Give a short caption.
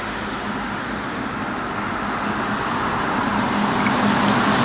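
Flyover of an Airbus A400M Atlas four-turboprop transport with a JAS-39 Gripen and two Eurofighter Typhoon fighter jets in formation.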